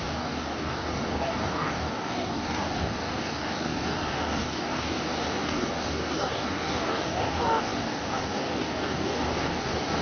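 Steady low rumble of the lake freighter Walter J. McCarthy Jr. passing close, with the even churning rush of its propeller wash over a constant low hum.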